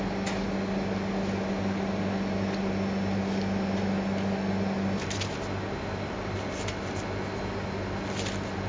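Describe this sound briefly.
Steady low machine hum, with scattered light clicks and taps of dough handling.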